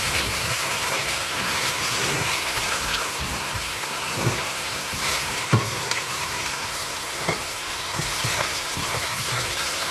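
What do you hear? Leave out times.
Raw lamb cubes sizzling in oil with whole spices in a nonstick pot as they are seared and stirred with a spatula. A steady frying hiss runs throughout, broken by a few sharp knocks of the spatula against the pot.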